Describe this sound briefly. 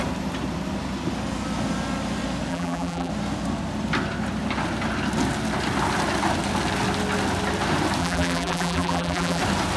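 Kobelco crawler excavator's diesel engine running steadily under load as the machine digs and swings, with loads of sand and rock poured from its bucket into a dump truck bed. A few sharp knocks of stone striking the truck body come through.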